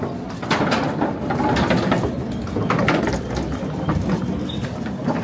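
Footsteps on a footbridge's plank deck, heard as irregular clicks and knocks over a steady low rumble.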